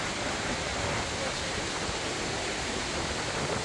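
Iguazu Falls' water pouring down: a steady, even rushing noise with no breaks.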